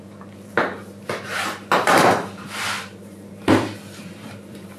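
A knife cutting a piece from a loaf of dense mustaccioli dough and knocking and scraping on a wooden pastry board: about five separate clunks and scrapes, the loudest about two seconds in.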